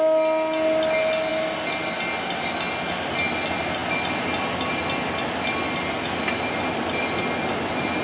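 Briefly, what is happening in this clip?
MBTA commuter train passing close by.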